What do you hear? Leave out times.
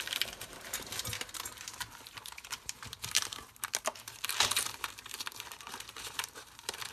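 Umbrella cockatoo digging through a bowl of plastic snack-bar wrappers with its beak, crinkling and rustling them in irregular bursts.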